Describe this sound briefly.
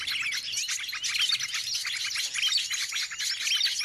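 Dense, continuous chorus of many small songbirds chirping and twittering over one another, with quick high chirps and short whistles and no pause. It is a mixed-species bird-lure recording of 'noisy birds' (burung ribut), played to draw wild birds in.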